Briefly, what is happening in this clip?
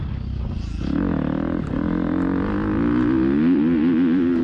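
Motocross bike engine heard from on board, revving up in pitch through the gears and dropping back each time the throttle is closed, again and again as the bike is ridden around the track.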